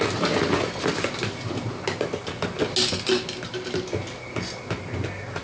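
Chocolate cake batter being beaten by hand in a bowl: a utensil clacking and scraping against the bowl in quick, irregular clicks, with one louder knock about two and a half seconds in.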